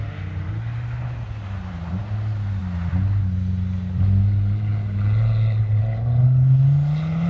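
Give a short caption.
Race car engine revving hard on a snow track, its pitch rising and falling again and again as the car drifts through the corners.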